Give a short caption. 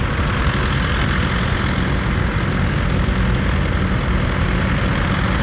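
Vintage crawler tractor's engine running steadily under load as it pulls an implement across a field.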